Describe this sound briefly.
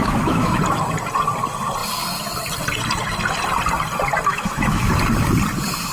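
Scuba regulator breathing underwater.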